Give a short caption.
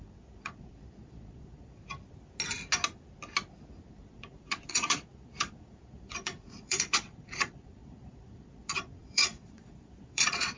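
Irregular light metallic clicks and taps, about fifteen of them, as an engineer's square is set against and moved along assembled model locomotive frames and the frames are tapped to check they sit solid and square.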